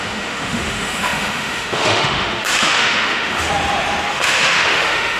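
Ice hockey play in an indoor rink: skate blades scraping the ice, with two sharp cracks of stick and puck, the louder about two and a half seconds in and another near four and a half seconds.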